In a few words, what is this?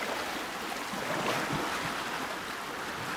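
ocean waves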